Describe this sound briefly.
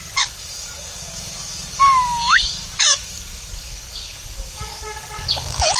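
Indian ringneck parakeets calling: a string of short pitched calls and whistle-like glides.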